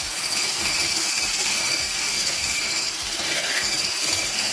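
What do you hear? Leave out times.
Braun hand blender with a whisk attachment running at a steady speed, whipping cream cheese into a whipped-topping mix in a plastic bowl: a constant motor whine with two high steady tones.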